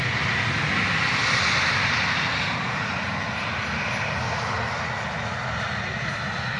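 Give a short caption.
Boeing 737-700's CFM56-7B turbofan engines running at taxi power.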